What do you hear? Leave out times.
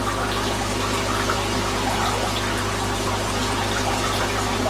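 Aquarium water bubbling and trickling steadily, over a steady low hum.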